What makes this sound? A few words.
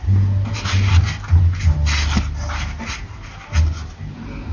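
hand tools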